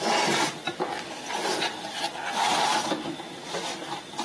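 Masterboard card being handled and slid into place on a paper trimmer: a few light rustles and scrapes with small plastic clicks.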